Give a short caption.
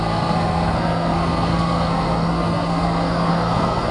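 Heavy engine idling steadily under roadside noise.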